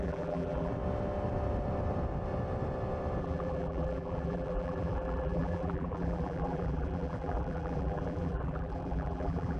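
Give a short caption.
Triumph Trident 660's inline three-cylinder engine through its stock exhaust, heard from the rider's seat at road speed over wind and road noise.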